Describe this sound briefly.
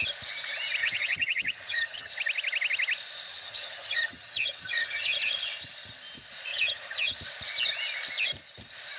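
Tropical rain forest chorus: a steady high insect drone.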